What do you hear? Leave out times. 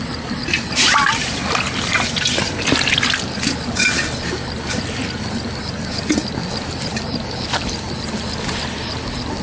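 Water splashing and trickling.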